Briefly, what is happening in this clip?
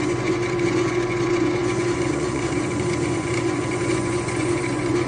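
Workshop power tool's electric motor switched on with a click, running at a steady pitch.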